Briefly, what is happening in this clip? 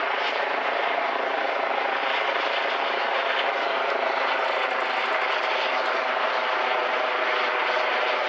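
Helicopter hovering, a steady, unbroken rotor and engine drone.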